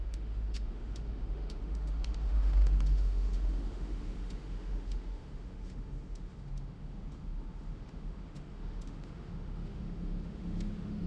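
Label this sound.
vehicle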